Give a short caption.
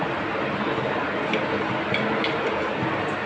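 Wooden rolling pin rolling bhatura dough on a wooden rolling board (chakla), with a few light clicks as the pin knocks the board, over a steady background hiss.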